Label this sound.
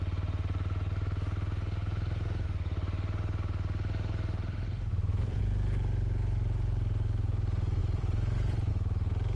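motorcycle engine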